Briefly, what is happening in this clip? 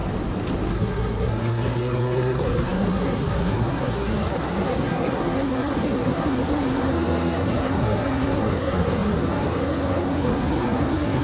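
Mercedes Sprinter 312D motorhome's five-cylinder turbodiesel running under way, with its engine drone and road noise heard from inside the cab, its pitch shifting slowly.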